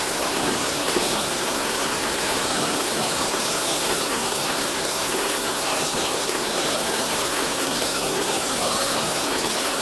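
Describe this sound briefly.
Steady, even rush of a river in flood.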